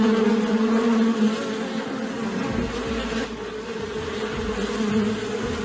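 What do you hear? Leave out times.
A swarm of wasps buzzing around their paper nest.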